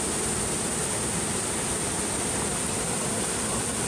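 Floodwater gushing out of concrete culvert pipes under a broken road crossing: a steady, loud rush of turbulent water.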